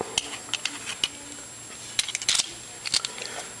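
Scattered small clicks and a brief scrape of metal parts being handled and fitted together, as a threaded attachment device is put onto a trigger-guard lock.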